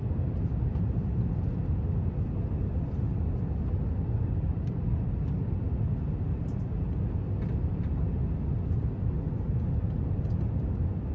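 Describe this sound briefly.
Steady low rumble of airflow and engine noise inside the cabin of a Japan Airlines Airbus A350 on final approach with its landing gear extended, even throughout, with a few faint clicks.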